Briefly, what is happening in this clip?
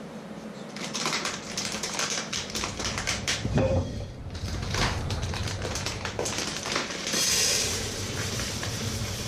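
A crinkly plastic bag rustling as dry grains are poured from it into a plastic bowl, heard as bursts of dense crackling and clicking. A low steady hum runs underneath.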